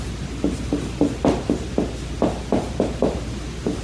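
Dry-erase marker writing on a whiteboard: a faint string of short, irregular strokes, about three a second, as letters and symbols are drawn.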